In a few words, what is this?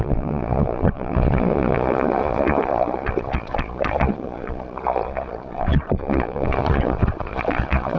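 river water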